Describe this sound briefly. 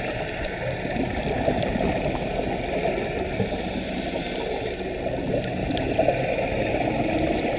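Steady muffled underwater rumble and gurgling, heard through a dive camera's waterproof housing during a scuba dive.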